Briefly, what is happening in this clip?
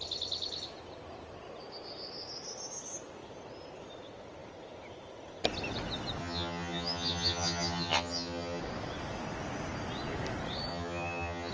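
Wild birds chirping and calling in woodland.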